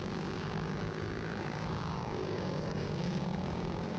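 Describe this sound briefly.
Go-kart engines running at racing speed, heard from onboard a kart, steady, with the engine pitch rising and falling slowly through the corners.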